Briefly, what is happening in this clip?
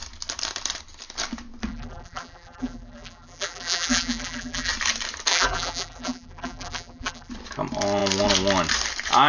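Baseball card pack wrappers being torn open and crinkled, an irregular run of crackles and rips with a few sharper snaps.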